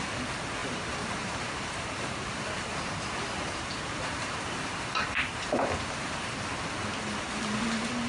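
A pool shot: the cue tip strikes the cue ball about four and a half seconds in, followed a moment later by a sharp clack of ball on ball and a third knock as the black ball drops into a pocket. A steady hiss runs underneath.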